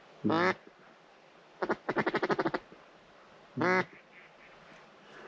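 Duck call blown in quacks: one long quack, a quick run of about ten short quacks, then another long quack.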